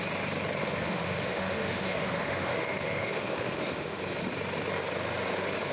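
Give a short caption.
AgustaWestland AW189 helicopter running on the ground with its main rotor turning, before lift-off.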